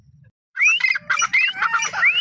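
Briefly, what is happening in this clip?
Grey francolins calling: loud bursts of rapid, repeated notes broken by rising whistled upsweeps.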